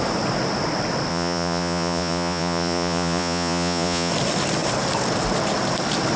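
Nature ambience of a steady high insect trill over an even hiss, with a few faint ticks a little past halfway.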